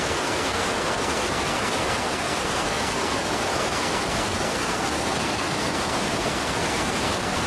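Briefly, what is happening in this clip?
Dam spillway and waterfall in heavy flow: a loud, steady rush of whitewater pouring down the concrete channel and over the falls.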